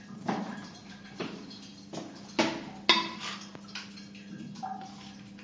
Bunyi no.6 piring nyuci ver 2
washing ambience fx